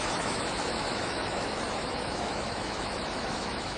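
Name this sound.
stream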